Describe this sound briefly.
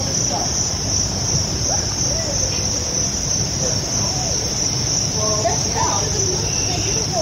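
Steady high-pitched insect chorus with a fast pulsing beat, over a low steady rumble and scattered faint chirps.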